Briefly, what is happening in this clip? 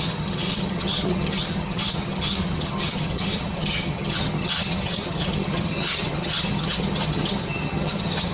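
Raw potato being peeled with a metal vegetable peeler.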